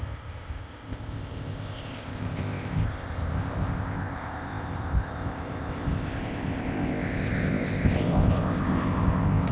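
Street traffic: a car driving past, its engine and tyre noise swelling over the last few seconds. A thin high whine sounds twice in the middle.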